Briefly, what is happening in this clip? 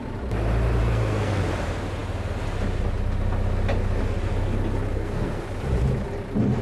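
Heavy diesel earthmoving machinery running steadily.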